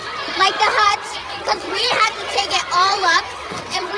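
A child speaking, high-pitched and continuous.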